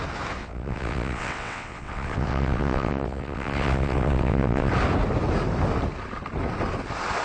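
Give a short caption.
Wind rushing over a camera microphone during a ski descent, mixed with the skis hissing and scraping over groomed snow.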